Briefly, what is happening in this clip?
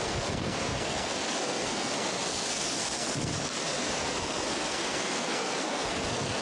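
Hurricane-force wind blowing through trees and buffeting the microphone in a steady roar.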